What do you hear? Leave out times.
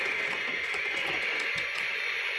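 Plastic toy vegetables clicking and knocking against a small plastic toy pot as they are moved about in it, over a steady hiss.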